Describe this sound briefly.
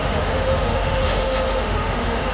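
Loaded coal train rolling past: steel wheels running on the rails with a steady wheel squeal and scattered sharp clicks.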